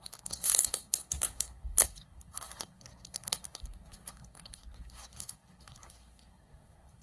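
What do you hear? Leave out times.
A Dorcus titanus typhon and a Mesotopus tarandus stag beetle grapple on dry wood, their hooked feet scratching and clicking on the wood and their hard shells and mandibles knocking together.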